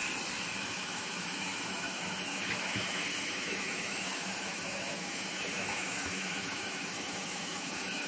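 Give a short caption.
Bathroom sink faucet running steadily into the basin over a hand rinsing in it.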